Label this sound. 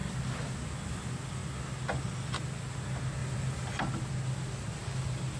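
hand tools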